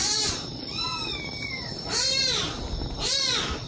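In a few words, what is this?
kitten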